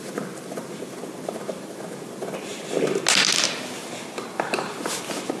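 Screwdriver scraping and ticking against the screws of an old wall receptacle and its cover plate, with a short burst of sharp clicks and clatter about three seconds in and a few single clicks after it.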